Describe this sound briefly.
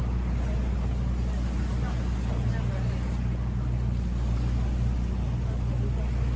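A small motorboat's engine running steadily at cruising speed, a constant low hum heard from on board, with the rush of water along the hull.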